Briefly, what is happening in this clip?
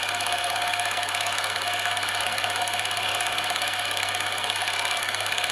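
Steady mechanical whirring hum with constant hiss, like a small motor running evenly; it does not change at all.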